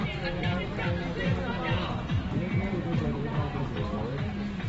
Walking in the traditional market, Traffic sound